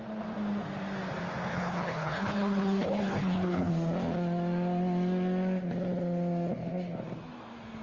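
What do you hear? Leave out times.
Historic rally cars, among them a Ford Escort Mk2, driving hard one after another through bends on a tarmac stage: engines revving high, pitch climbing and dropping again and again with gear changes and lifts off the throttle.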